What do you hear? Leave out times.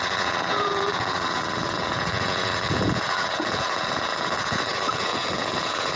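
A powered roadworks machine runs steadily with a rapid hammering pulse.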